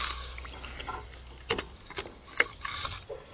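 Light clicks and knocks of gear being handled aboard a kayak, over a faint low hum that cuts off about one and a half seconds in.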